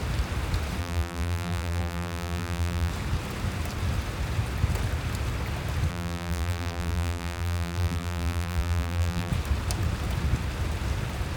Sound effects > Natural elements and explosions
Rain Falling Hard Outside
Rain falling hard on building outside Sound is my own, recorded on an iPhone 12